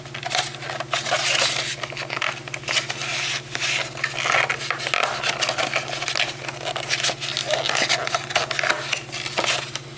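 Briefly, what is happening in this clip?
Plastic retail packaging being handled and opened by hand.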